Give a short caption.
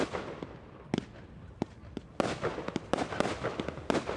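Professional fireworks display: aerial shells launched from mortars and bursting in rapid succession, a dense run of bangs one after another.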